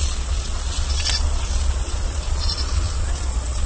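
A faint animal call about two and a half seconds in, over a steady low rumble.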